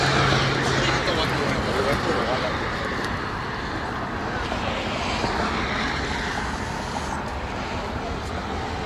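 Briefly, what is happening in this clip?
Steady road traffic noise along a busy city street.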